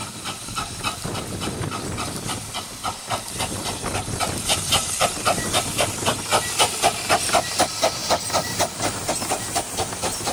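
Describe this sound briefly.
Miniature 15-inch-gauge steam locomotive.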